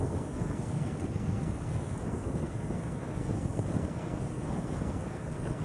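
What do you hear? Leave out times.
Steady wind rushing over the microphone of a motorcycle travelling at motorway speed, a dense low roar that buries any engine or tyre sound.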